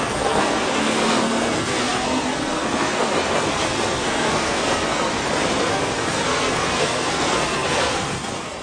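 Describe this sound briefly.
Wind buffeting the microphone over the wash of waves on open water, with a faint steady low hum underneath.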